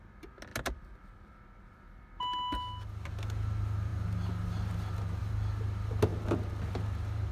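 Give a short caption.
Saab 9-3 with the ignition switched on: a short chime.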